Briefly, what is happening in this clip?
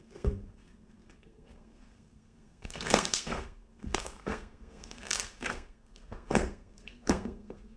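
Thick, fluffy body-lotion slime being squeezed, folded and poked by hand, making short sticky squishes in irregular bursts.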